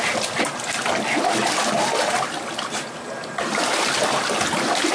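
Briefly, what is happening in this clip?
Water splashing and sloshing in a small plastic kiddie pool as two dogs wade and paddle about in it.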